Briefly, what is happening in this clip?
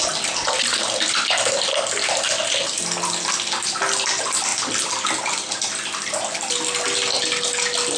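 Water from a small tabletop rock waterfall fountain trickling and splashing steadily into its basin.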